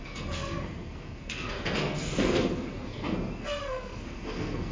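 Large diesel buses running, with a loud hiss of released compressed air, typical of bus air brakes or air doors, about two seconds in. A few brief pitched squeaks come near the end.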